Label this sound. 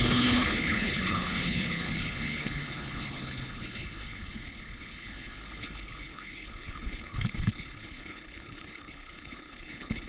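dirt bike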